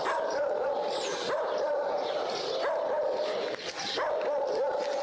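Dog barking and yelping loudly, one cry after another without a break.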